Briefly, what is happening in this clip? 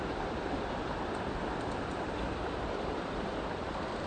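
Steady rush of a river's flowing current.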